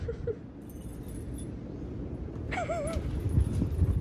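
Dog whining at a door, one short wavering high whine about three seconds in, over keys jangling and rattling in a padlock.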